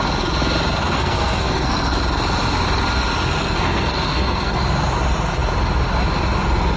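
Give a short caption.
Bell V-280 Valor tiltrotor hovering low with its proprotors in vertical helicopter mode: the steady noise of its two large rotors and turboshaft engines.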